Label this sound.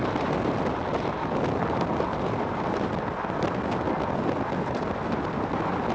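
vehicle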